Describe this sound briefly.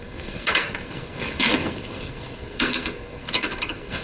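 Scattered small metal clicks and taps, about five in all, as a screwdriver turns the clamp screw of a part being fitted to a chrome motorcycle handlebar. Quiet between the clicks.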